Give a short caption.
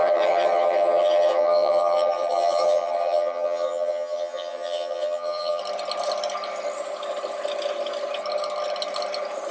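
Woodturning lathe running steadily with a humming motor.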